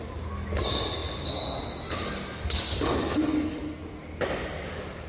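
Badminton rally: about four sharp racket strikes on the shuttlecock, mixed with short high-pitched squeaks of shoes on the tiled court floor.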